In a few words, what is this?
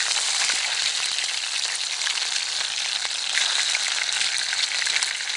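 frying fish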